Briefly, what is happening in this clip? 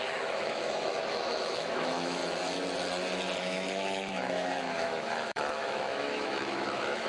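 Two speedway bikes' 500 cc single-cylinder methanol engines racing round the track, their pitch rising and falling as they pass.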